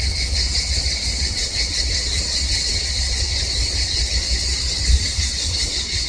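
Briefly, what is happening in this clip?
Cicadas singing in a continuous chorus: a dense, high-pitched buzz with a fine, rapid pulsing texture that holds steady throughout.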